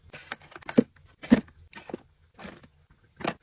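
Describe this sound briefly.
Small cardboard skincare boxes and plastic bottles handled and set down on glass shelves.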